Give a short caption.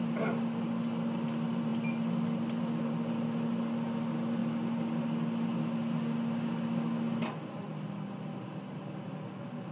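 Kitchen vent fan above the stove running with a steady hum and rush of air.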